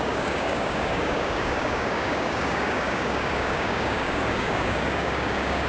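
Ocean surf breaking and washing up the beach, a steady even rush.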